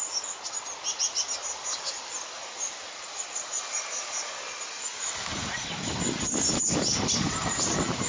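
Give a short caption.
Blue tit nestlings begging.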